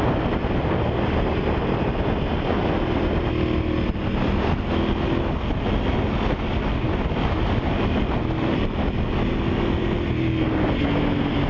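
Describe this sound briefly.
Motorcycle engine under way, its pitch rising and falling again and again as the throttle is worked through the corners, under heavy wind noise on the microphone.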